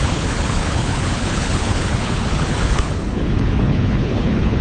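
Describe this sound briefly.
Steady rushing noise outdoors, with no distinct footsteps or voices.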